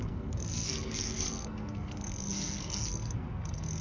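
Spinning reel being cranked to reel in a hooked fish: a steady mechanical whirr of the reel's gears, with a faint hum and a scraping sound that keeps breaking off.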